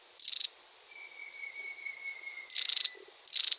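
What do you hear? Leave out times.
Long-tailed tits calling.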